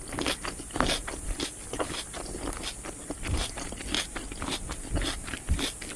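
Close-miked eating sounds: wet, irregular clicks and smacks of a mouth chewing hand-eaten biryani, with fingers squishing and mixing rice on a plate.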